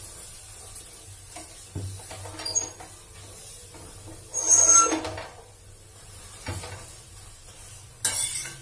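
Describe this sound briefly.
Steel spoon knocking and clinking against an iron tawa and kitchen vessels while spreading ghee on a paratha.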